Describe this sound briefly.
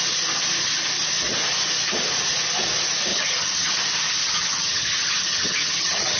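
Kitchen faucet turned on and running steadily, water spraying over raw shrimp to rinse them, with a few faint clicks of handling.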